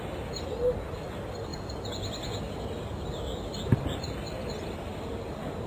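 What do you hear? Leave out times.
A bird cooing.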